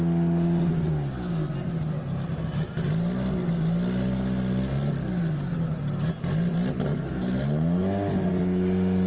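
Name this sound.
car engine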